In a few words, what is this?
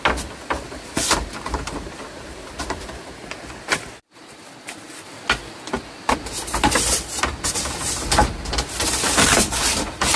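bamboo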